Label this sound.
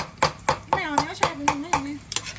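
cleaver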